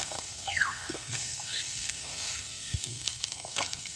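Hands groping and digging in soft wet paddy-field mud: quiet, irregular squelches and small wet clicks, with a short falling chirp about a second in.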